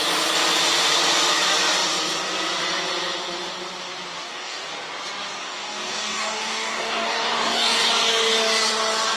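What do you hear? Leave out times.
Rotax Max Junior racing karts, with 125 cc single-cylinder two-stroke engines, buzzing around the circuit together.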